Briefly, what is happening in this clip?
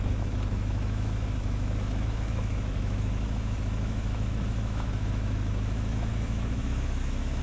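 Quad bike engine running steadily at low revs, a constant low drone.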